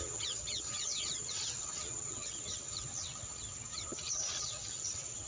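Birds chirping: many short, quick calls scattered throughout, faint, over a steady high-pitched tone and a low outdoor rumble.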